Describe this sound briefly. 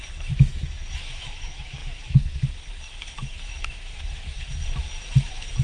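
RC4WD Trail Finder 2 scale RC crawler working its way over rocks: irregular low thuds and bumps, over a faint steady hiss and a thin, steady high whine.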